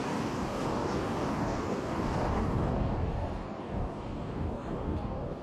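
Ocean surf breaking and washing up the sand, with wind buffeting the microphone. The hissing wash thins out about halfway through.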